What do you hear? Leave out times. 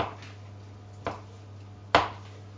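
Kitchen knife chopping chicken breast into cubes and knocking on a cutting board.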